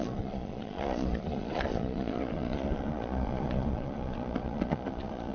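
Wheels rolling on asphalt, as with the child's kick scooter, making a steady low rumble with a few light clicks.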